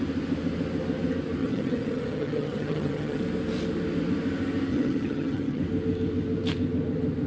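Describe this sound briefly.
An engine idling steadily.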